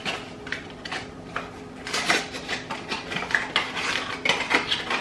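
Packaging of a small mystery box crinkling and tearing as it is opened by hand, in a rapid string of short crackles.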